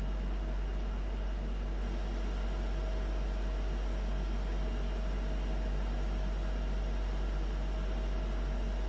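Steady low hum under a constant even hiss, with a faint steady whine above it.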